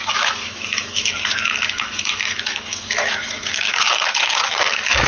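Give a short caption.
Small plastic bags of nail-art stones crinkling and rustling as they are handled, with many quick, irregular crackles.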